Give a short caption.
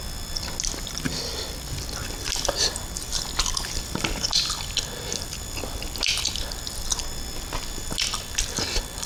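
A person eating fish and rice with the fingers.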